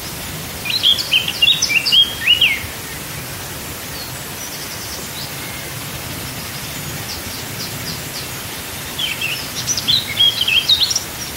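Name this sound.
bird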